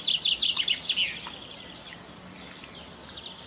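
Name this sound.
songbird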